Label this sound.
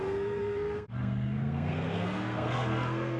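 race buggy engine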